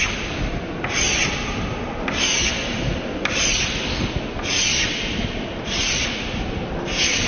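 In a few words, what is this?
chalk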